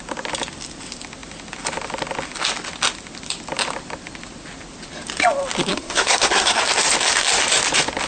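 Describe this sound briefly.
Kitchen handling sounds: metal tongs and hands setting fillings onto an open baguette, with scattered clicks and rustles.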